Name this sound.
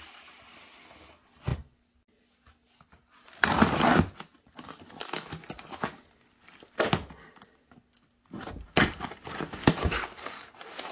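cardboard box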